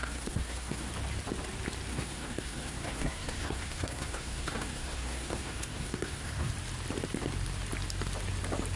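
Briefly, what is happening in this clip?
Steady rain.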